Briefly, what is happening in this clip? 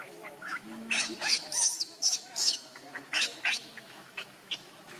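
Baby macaque squealing.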